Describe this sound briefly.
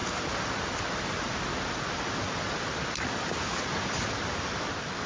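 Steady outdoor background hiss.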